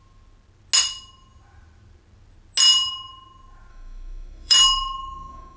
Sound effects > Other
Glass applause 36
clinging, solo-crowd, stemware, person, Tascam, cling, applause, indoor, wine-glass, individual, NT5, XY, FR-AV2, glass, Rode, single